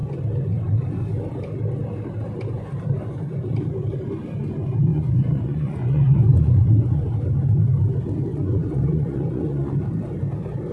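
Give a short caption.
Car cabin noise while driving on a paved country road.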